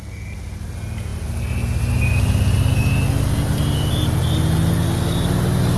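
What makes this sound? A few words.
soundtrack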